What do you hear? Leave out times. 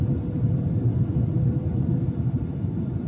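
Cabin noise of a Boeing 737-800 on final approach: a steady engine and airflow rumble with a thin steady whine. The rumble eases a little.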